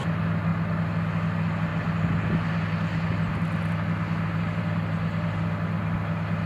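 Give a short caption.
M109A7 Paladin self-propelled howitzer's diesel engine running at a steady idle, with a deep, even hum.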